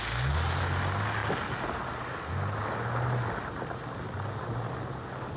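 Subaru Outback engine revving up and easing off several times as the car pulls away over wet, muddy ground, with tyre and road noise. It fades as the car draws off.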